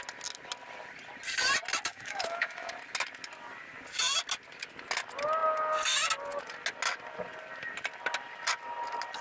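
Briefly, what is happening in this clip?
Workshop handling noise: scattered clicks, knocks and clatter, with several short loud scraping hisses, as a man moves about a lumber frame and climbs a stepladder with tools.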